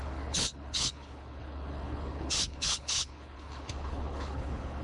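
Five short hissing bursts over a steady low hum: two about a second apart near the start, then three in quick succession about halfway through.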